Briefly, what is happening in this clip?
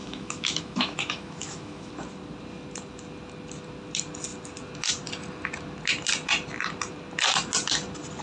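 Hands working sticky slime and soft clay, with scattered wet clicks and pops.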